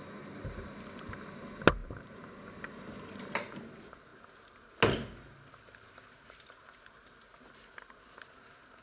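Microwave oven running with a steady hum, then a sharp click about one and a half seconds in as its door is opened mid-cycle, and the running sound stops. A knock follows, and the loudest one comes about four and a half seconds in, with small taps after.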